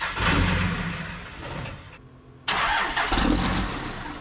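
A 2001 Dodge Ram's 5.9-litre Cummins inline-six turbo diesel starting and then quickly dying, twice. The engine starts but will not keep running; the owner suspects it is out of diesel.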